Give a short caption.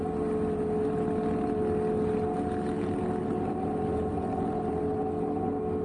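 Energreen ILF S1500 self-propelled mower running steadily under load. Its diesel engine and hydraulic drive give a steady hum with a whine as the arm-mounted flail head mulches dry reeds and brush.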